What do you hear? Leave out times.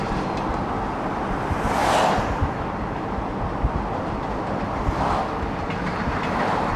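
Steady rushing road and wind noise of a moving car, with a brief whoosh now and then.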